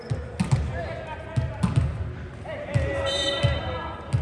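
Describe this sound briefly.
A volleyball bouncing on a hardwood gym floor: about nine thuds at uneven spacing, echoing in the large hall, with voices under them.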